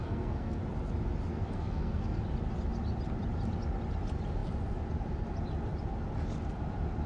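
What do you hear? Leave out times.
A large engine drones steadily at a low pitch, over a rough, uneven low rumble.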